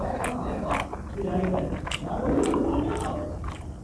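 Close-miked chewing of a hand-fed mouthful of rice with fish curry, with several sharp, wet mouth clicks and lip smacks.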